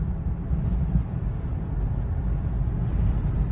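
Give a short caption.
Road and engine noise of a moving car heard inside its cabin.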